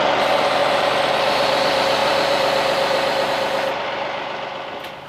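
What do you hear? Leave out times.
John Deere 2038R compact tractor's three-cylinder diesel running steadily with a steady whine over it, broken by a few sharp knocks.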